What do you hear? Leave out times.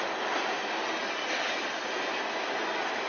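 Covered hopper cars of a potash freight train rolling past close by: a steady rumble and clatter of steel wheels on rail.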